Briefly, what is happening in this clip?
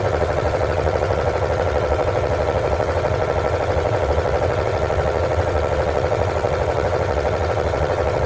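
A steady machine hum with several fixed tones, holding constant and unchanging.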